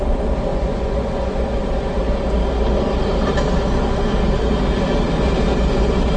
passing trains, Vienna
trains passing in central Vienna